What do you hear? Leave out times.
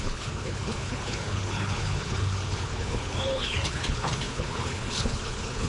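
Wind buffeting an outdoor camera microphone: a steady, uneven low rumble.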